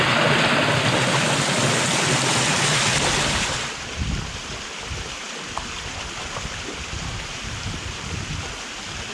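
Small waterfall splashing into a freshwater pool, a loud, even rush heard close up. About four seconds in it drops suddenly to a quieter, more distant splashing, with an uneven low rumble of wind on the microphone.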